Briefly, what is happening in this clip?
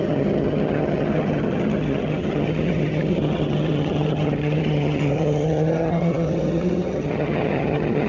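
Sport motorcycle engine running at road speed under heavy wind rush.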